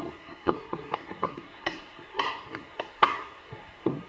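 Irregular small clicks and light knocks of a Benelli M2 trigger group being seated into a Franchi Affinity shotgun receiver and shifted to line up its pin hole, with two sharper clicks in the second half.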